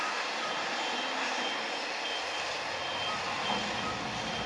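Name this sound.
warning beeper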